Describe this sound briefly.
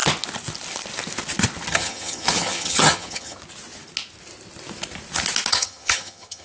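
A taped cardboard box being torn open by hand: packing tape and cardboard flaps rip and crinkle in a run of sharp crackles.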